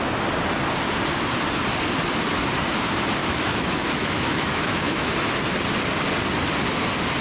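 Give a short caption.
Steady, even rush of a fast-flowing white-water mountain river.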